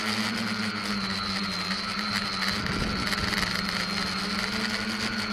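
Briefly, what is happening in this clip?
SK450KK2 quadcopter's brushless motors and propellers whining, heard from the keychain camera mounted on the frame, the pitch wavering up and down with throttle. Low rumbles of wind buffeting the microphone come in several times.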